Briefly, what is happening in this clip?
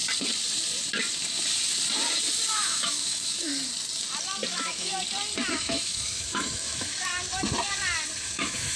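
Onions and tomatoes sizzling in hot oil in an aluminium pot, stirred with a metal ladle: a steady sizzle with irregular clinks and scrapes of the ladle against the pot.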